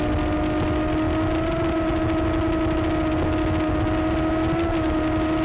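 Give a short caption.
Parrot minidrone quadcopter's small electric motors and propellers whining at a steady pitch in flight.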